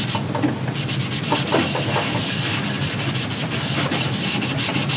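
A sponge loaded with ink being rubbed quickly back and forth over designer paper: a faint, scratchy rubbing in rapid, even strokes as the ink is smeared onto the paper.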